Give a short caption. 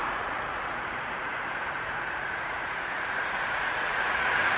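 Jet engines of a Boeing 747-400 freighter on its landing roll.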